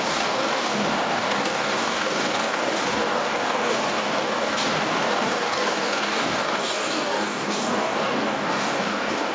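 Steady, loud din of metalworking machinery running on a machine-shop floor, a dense noise with a few light knocks and clatter through it and a brief faint high whine just past the middle.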